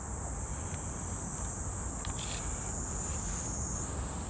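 Steady high-pitched chorus of insects in summer vegetation, with a single faint click about two seconds in.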